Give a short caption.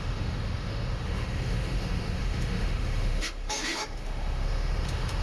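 Bus diesel engines running close by, loud and steady.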